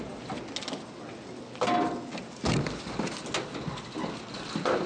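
Baseball game sounds: a short shout about one and a half seconds in, then a sharp pop about a second later as a pitch lands in the catcher's mitt, and another short call near the end.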